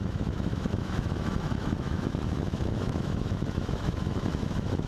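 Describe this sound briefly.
Car engine running at speed under heavy wind and road noise, heard from a camera mounted on the car's side.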